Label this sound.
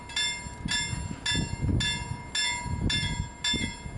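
crossing bell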